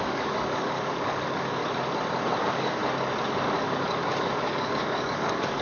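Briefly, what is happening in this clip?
A truck engine running steadily.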